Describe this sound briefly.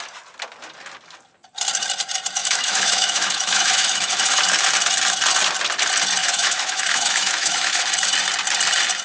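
Rapid, steady mechanical clatter of a power tool working on the Beetle's chassis, run in long stretches.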